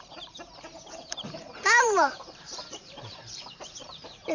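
A chicken calls twice: a loud call falling in pitch about one and a half seconds in, and a shorter wavering call near the end, over faint clicking and rustling.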